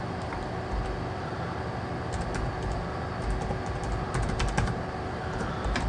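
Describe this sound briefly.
Typing on a computer keyboard: scattered keystrokes in short irregular clusters.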